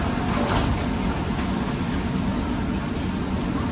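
Steady rumble and hiss of a moving vehicle, strongest in the low end.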